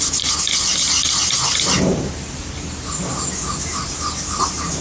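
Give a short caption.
A hand rubbing back and forth over the aluminium palm rests of a space grey 2020 MacBook Pro and a silver 2015 MacBook Air, in several short, faint bouts of quick strokes with pauses between. The two finishes sound different: the Pro's surface sounds as if it has a different kind of coating.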